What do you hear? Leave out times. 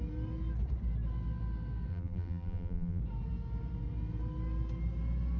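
A motor vehicle driving and accelerating, its engine pitch rising and falling again several times over a heavy steady low rumble.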